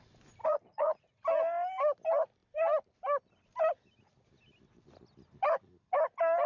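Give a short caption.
Young beagles giving tongue while running a rabbit's scent trail.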